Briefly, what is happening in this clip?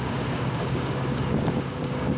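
A bus in motion, heard from inside: a steady engine drone with tyre and road noise.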